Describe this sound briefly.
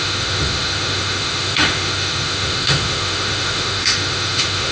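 A metal spoon clinking against a glass mixing bowl as zucchini fritter batter is stirred and scooped.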